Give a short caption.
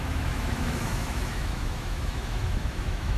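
City street traffic: a steady hiss of vehicles on a wet, slushy avenue over a low rumble.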